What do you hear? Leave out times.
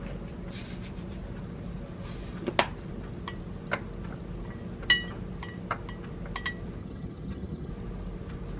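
Wooden chopsticks clicking and tapping on plastic bowls and a plastic food container as food is served: scattered light clinks.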